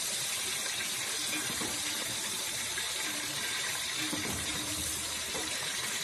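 Green chillies and whole spices sizzling in hot oil, a steady hiss that cuts off suddenly near the end.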